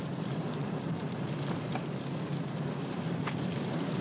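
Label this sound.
rushing noise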